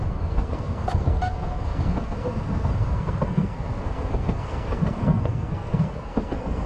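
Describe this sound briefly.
Steady rumble of a narrow-gauge railway carriage running on the rails, with scattered clicks and knocks from the wheels and track, heard from inside the open carriage.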